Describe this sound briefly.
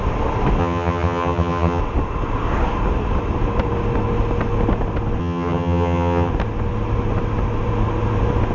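Honda Gold Wing GL1800 trike's flat-six engine running steadily at highway speed, heard on board under wind and road noise, with a constant low hum and a couple of steady higher tones.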